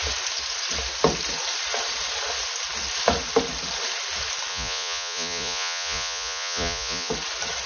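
Sliced onions sizzling steadily in hot oil in a nonstick pan, early in frying them to golden brown. A spatula stirs them, scraping and tapping against the pan a few times, most sharply about a second and a half and three seconds in.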